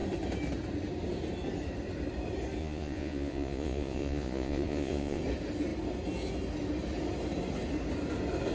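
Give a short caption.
Freight train cars rolling past, with a steady, continuous clatter of steel wheels over the rails.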